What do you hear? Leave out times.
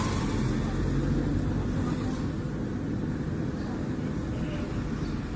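Car engine and road rumble heard from inside the cabin while driving slowly in town traffic.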